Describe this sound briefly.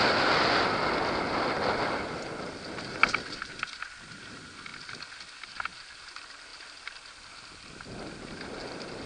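Wind buffeting the microphone and tyres rolling on gravel during a fast mountain-bike descent, with a steady high whistle over the noise.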